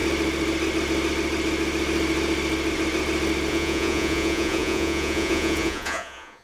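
KTM 1290 Super Adventure R's V-twin engine idling steadily, then switched off about six seconds in, running down and stopping within half a second. A small click follows near the end.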